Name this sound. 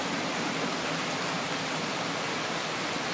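ambient noise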